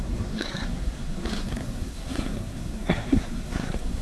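Tabby cat purring, the purr swelling in pulses a little more than once a second.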